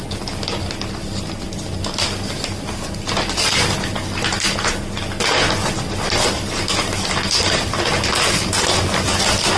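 Brown paper takeaway bag rustling and crinkling in short irregular bouts as hands rummage inside it and lift it, over a faint steady low hum.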